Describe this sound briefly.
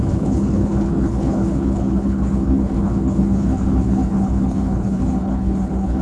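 Steady low rumble of a car's engine and road noise heard inside the cabin while driving, with a person's voice over it.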